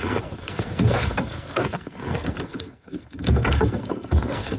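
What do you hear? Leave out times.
Gear being handled at a loaded freight sled: a plastic tarp rustling and being pulled about, boots crunching in snow, and several sharp knocks.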